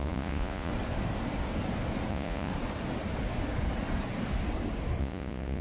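Ryūzu Falls, a cascade of water rushing steadily over rocks, heard as an even hiss. It grows a little fainter about five seconds in.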